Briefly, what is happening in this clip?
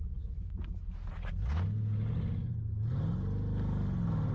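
Pickup truck engine running under load while it tows another pickup through deep snow on a strap.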